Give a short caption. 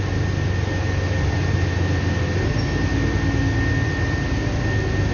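LiAZ-5292.65 city bus heard from inside the passenger cabin: engine and running noise with a thin steady high whine.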